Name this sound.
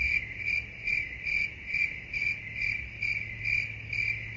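cricket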